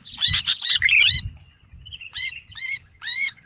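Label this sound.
bulbul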